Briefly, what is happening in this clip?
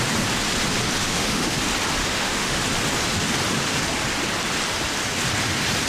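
Steady wind and small waves washing onto a sandy shore, with gusts rumbling on the microphone.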